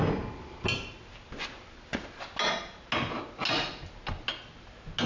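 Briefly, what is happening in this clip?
Irregular clanks and knocks of steel on steel, a dozen or so, as a compact bender is handled and seated on its wall-mounted steel bracket; some strikes ring briefly.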